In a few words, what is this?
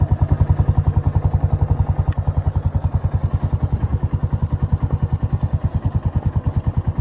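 motorcycle engine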